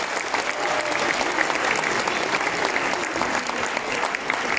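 Audience applauding steadily, a round of clapping from many hands.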